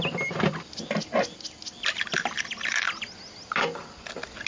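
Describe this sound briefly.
A utensil stirring and beating a fruit mixture in a bowl.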